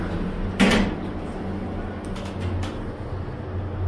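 Stainless steel lift doors shut with a single thud about a second in, over the steady low hum of an Otis 2000 hydraulic lift's pump motor as the car sets off upward. A few faint clicks follow in the second half.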